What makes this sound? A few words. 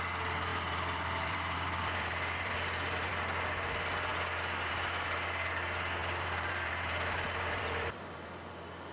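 engine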